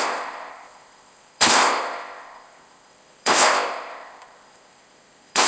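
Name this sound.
pistol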